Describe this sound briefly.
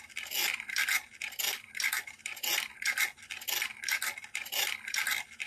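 Prepared cassette with a knife blade and a magnet playing in a TASCAM Portastudio cassette deck.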